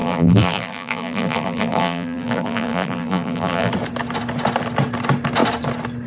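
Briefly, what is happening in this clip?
Paper towel rubbing and wiping over the rubber skin of a Big Mouth Billy Bass singing fish.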